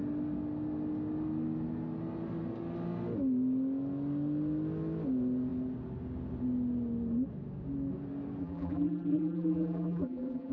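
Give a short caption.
Big-turbo Porsche 991.2 GTS's twin-turbo flat-six pulling hard, its pitch climbing steadily in each gear and dropping sharply at each gear change, several times over, with a few quick dips and blips in between.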